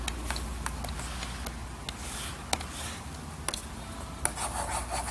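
Stylus nib tapping and sliding on the screen of a Huion Kamvas GT-191 pen display while colouring: faint, scattered ticks and short light scratching strokes over a steady low hum.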